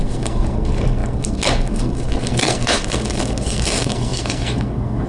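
Clear plastic shrink film being peeled and pulled off a small cardboard box, crinkling and crackling in irregular snaps. It is loudest around the middle and grows sparse near the end.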